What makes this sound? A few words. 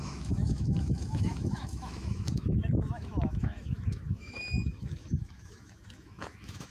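voices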